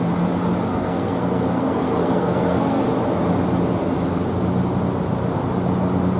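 W. S. Darley Champion outdoor warning siren coasting after its alert, its rotor still turning slowly and giving a low, steady drone.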